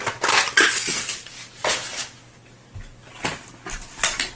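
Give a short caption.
Foil trading-card pack wrappers crinkling and tearing, with hard plastic card holders handled and set down, in irregular short rustles and a few sharp clicks.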